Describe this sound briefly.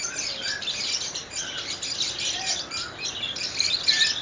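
Caged lovebirds chattering: a dense, unbroken mass of overlapping high-pitched chirps and squeaks from many birds at once.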